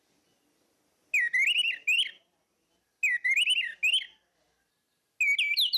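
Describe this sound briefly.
Orange-headed thrush (anis merah) singing insistently.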